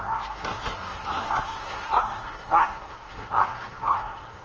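Big bullmastiff–Great Dane cross dog giving about six short barks spread over a few seconds, excited play barking in the snow.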